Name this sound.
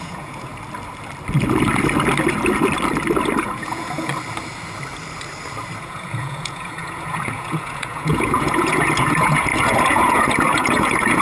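scuba bubbles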